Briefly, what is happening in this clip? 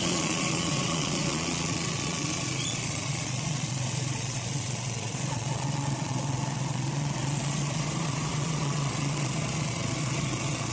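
Small motorcycle engine of a tricycle (motorcycle with sidecar) running steadily under way, with the hiss of tyres on a wet road.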